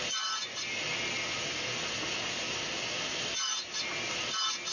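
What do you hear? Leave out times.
Table saw running steadily while its blade cuts a board held upright in a sled, making repeated short passes for the angled cheeks of dovetail tails.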